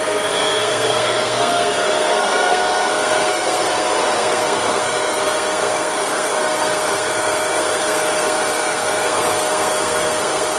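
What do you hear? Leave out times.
Union BFT125/5 horizontal boring machine's rotary table drive running as the table turns, a steady whirring whine.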